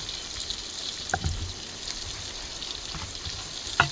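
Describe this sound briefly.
Large kitchen knife cutting goat's-milk cheese on a wooden board.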